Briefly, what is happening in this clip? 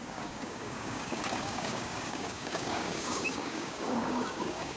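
A golf cart towing sleds over a snowy street comes closer and gets steadily louder, its running noise mixed with the sleds sliding over snow. Voices call out over it, with one short rising-and-falling shout early on.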